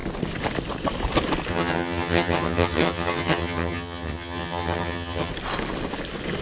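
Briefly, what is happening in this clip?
Mountain bike descending a downhill trail: continuous tyre noise and dense, irregular rattling and knocking as the bike runs over rough ground, with wind buffeting the microphone.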